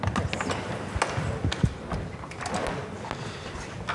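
A handful of sharp taps and knocks, about five, scattered over a low room murmur: performers moving about a stage and handling their instruments and gear.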